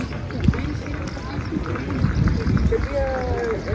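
Indistinct voices of people talking around an outdoor athletics track, over a steady low rumble, with a few faint clicks.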